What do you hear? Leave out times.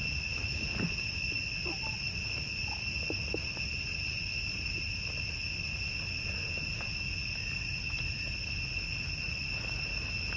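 Steady high-pitched drone of insects, several even tones held without a break, over a low rumble.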